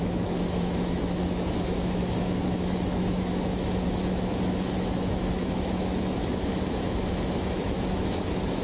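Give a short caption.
Porsche 944 Spec race car's four-cylinder engine at high revs, heard from inside the cockpit under heavy wind and road noise.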